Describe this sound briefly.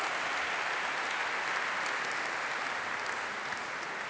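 Audience of seated dinner guests applauding.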